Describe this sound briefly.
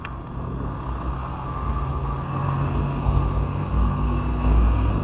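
Yamaha Fazer 250 single-cylinder motorcycle riding in traffic.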